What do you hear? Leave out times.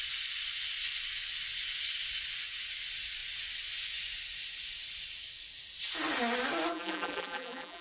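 Air escaping from the neck of a rubber balloon.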